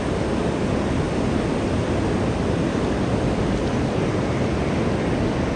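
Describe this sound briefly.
Steady rushing of a fast-flowing river running over rocks.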